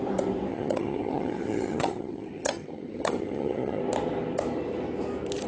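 Fingers poking and squeezing yellow fluffy slime, giving about eight sharp little clicks and pops at irregular intervals as air is pressed out of it. A steady low hum sits underneath.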